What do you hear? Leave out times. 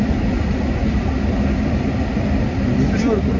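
Steady low rumble of a car heard from inside the cabin, with quiet voices over it.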